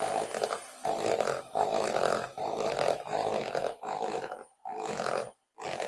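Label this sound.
hand mixer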